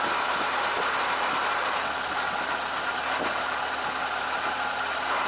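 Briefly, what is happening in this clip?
Combine harvester engine running steadily at idle, with scattered rustles and clicks from straw being pulled by hand out of the machine.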